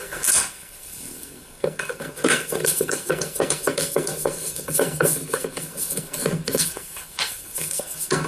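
Screwdriver turning out the screws of a black plastic water-purifier controller case, giving a fast, uneven run of small clicks and scrapes from about one and a half seconds in, after a couple of light taps.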